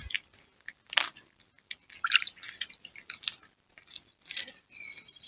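Cats chewing raw crucian carp: faint, irregular small crunches and clicks.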